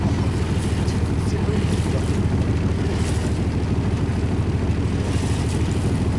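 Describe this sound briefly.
Small boat under way at low speed: a steady low rumble with faint splashes of water.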